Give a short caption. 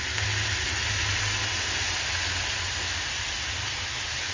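Fish steaks frying in hot oil in a nonstick pan.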